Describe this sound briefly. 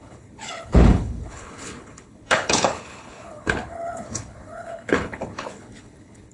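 Fresh cauliflower being broken apart by hand into florets on a plastic cutting board.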